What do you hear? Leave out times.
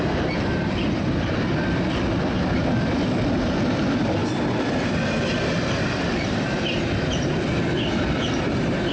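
BNSF double-stack intermodal train's loaded well cars rolling past close by.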